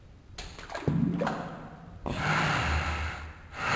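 Applesauce pouring and plopping into a toilet bowl's water, played back in slow motion, mixed with slowed-down laughing and breathing. It starts about half a second in, and a louder splashing stretch follows about two seconds in.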